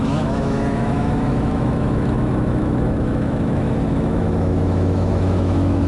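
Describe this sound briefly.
A pack of mopeds' small engines running together at about 30 km/h, heard from on board one of them, their engine notes overlapping.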